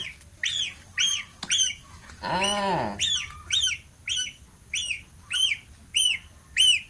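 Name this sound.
gosling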